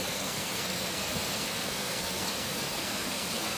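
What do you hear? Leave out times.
Shallow stream water rushing over flat rock slabs and small rocky cascades, a steady splashing rush.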